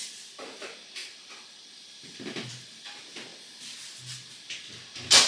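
Electric Bialetti aluminium moka pot heating on its base, giving its first cooking sounds before the brew starts to bubble up: scattered soft pops and crackles, with a sharper hiss about four and a half seconds in.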